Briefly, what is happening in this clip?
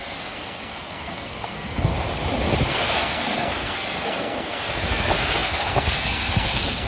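Rough storm surf breaking on a sandy beach, with wind buffeting the microphone.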